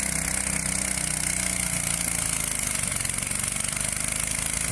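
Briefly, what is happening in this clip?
Small petrol engines of radio-controlled mowers running steadily while cutting long grass and nettles.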